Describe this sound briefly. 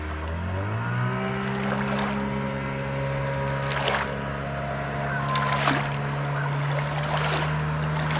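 1982 Evinrude 15 hp two-stroke outboard motor running under way.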